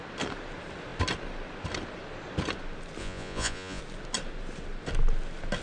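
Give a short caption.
A rhino trenching tool chopping and scraping into the dirt and roots around the base of a stump.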